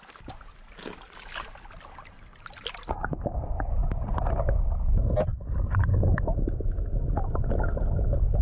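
Water splashing and dripping as a fish is lowered into the sea. About two and a half seconds in, the sound turns to the muffled low rumble and scattered clicks of water heard through a camera held underwater.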